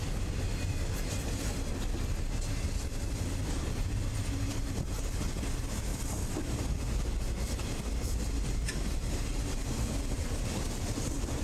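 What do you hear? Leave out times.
Freight train of container-laden flatcars passing close by at speed: a steady rumble and rattle of steel wheels on the rails.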